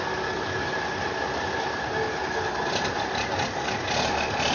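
Cummins N14 straight-six diesel of a Freightliner FLD tractor-trailer running steadily at low speed through a tight turn, with a faint steady whine. From about three seconds in it is joined by a quick run of clattering rattles.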